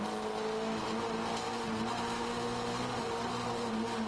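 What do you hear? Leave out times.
VW Polo rally car's engine heard from inside the cabin, revving up and dropping back again and again as it is driven hard through the stage's bends.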